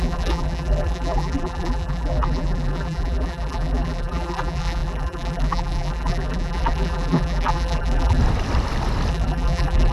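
Steady wind rumble on the microphone mixed with water rushing along the hull of a sailboat under sail.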